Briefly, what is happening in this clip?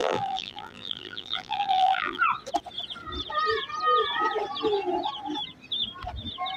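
Farmyard bird and animal calls: chickens clucking and small birds chirping in short, scattered calls.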